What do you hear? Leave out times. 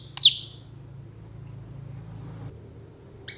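Long-tailed shrike (cendet) singing: runs of sharp, high chirps and harsh notes in quick bursts.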